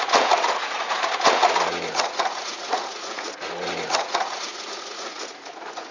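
Plastic Lego train cars crashing together and toppling: a loud clatter of hard plastic knocks and rattles that starts suddenly, then scattered clicks that slowly die down.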